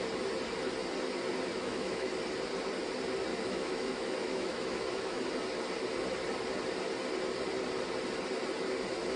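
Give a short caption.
Ventilation system fan running steadily: an even rush of air with a constant hum.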